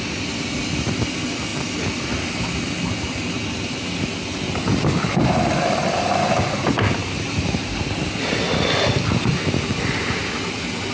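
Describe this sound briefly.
Miele W Classic front-loading washing machine filling after start.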